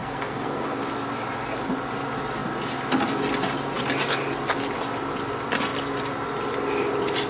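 Burning charcoal briquettes under a brisket, crackling with irregular small pops and ticks that come more often after about three seconds.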